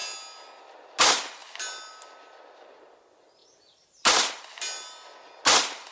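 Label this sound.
pistol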